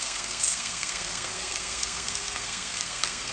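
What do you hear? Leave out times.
Diced carrots, celery and onion sizzling in hot oil in a pot while being stirred with a wooden spoon.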